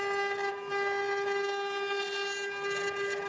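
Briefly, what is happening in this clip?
JCUT 6090 desktop CNC router's electric spindle whining at one steady high pitch while its small bit carves a relief pattern into a wood board, with the hiss of the cutting under the whine.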